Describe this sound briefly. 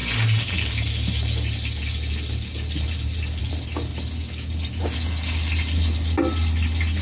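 Food frying in oil in a wide pan over a wood fire, a steady sizzling hiss.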